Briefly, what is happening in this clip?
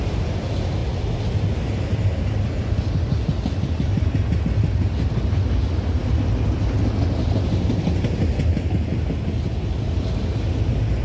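Freight train of enclosed autorack cars rolling past at steady speed: a continuous loud rumble of steel wheels on the rails, with fine rapid clatter and no locomotive sound.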